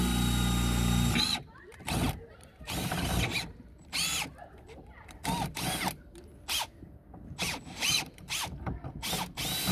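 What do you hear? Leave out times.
Cordless drill boring out the last mounting screw of a steel security door handle plate (anti-cylinder-pull escutcheon). It runs in many short trigger bursts.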